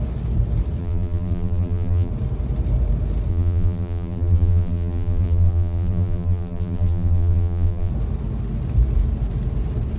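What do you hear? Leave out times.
In-cabin road noise of a Ram 1500 TRX pickup, its supercharged 6.2-litre V8, cruising at about 50 mph on a wet road: a steady low drone with tyre hiss. A few brief thumps stand out.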